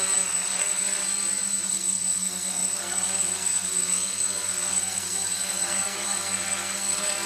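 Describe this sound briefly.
Small quadcopter's four electric motors and propellers buzzing steadily, their pitch wavering up and down as the throttle changes while it lifts off, hovers and settles. A constant high-pitched whine runs underneath.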